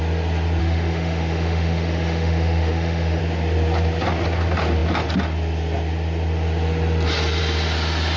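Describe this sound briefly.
Bobcat S300 skid steer's diesel engine running steadily.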